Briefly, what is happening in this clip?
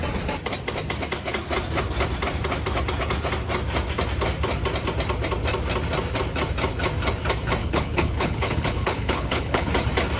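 Hydraulic rock breakers on excavators hammering rock in rapid, evenly spaced blows over a low rumble of diesel engines.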